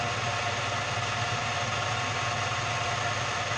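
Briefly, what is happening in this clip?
Small electric motor and gears of a toy radio-controlled Porsche Cayenne whining: first a run of sharp clicks with short motor spurts.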